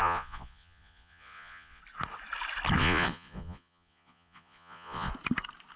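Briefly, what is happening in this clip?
Several separate bursts of rubbing, knocking and shallow water sloshing as an action camera is moved about close to the water beside an outrigger canoe's hull.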